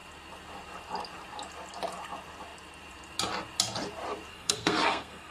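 A metal spoon stirring a thin sour-cream sauce with chicken livers in a frying pan: soft wet sloshing, then a few sharp clinks and scrapes of the spoon against the pan between about three and a half and five seconds in.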